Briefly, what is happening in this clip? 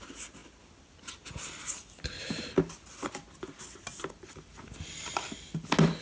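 Handling noise as a small LED video light panel is lifted out of its cardboard box: faint rustles and small clicks.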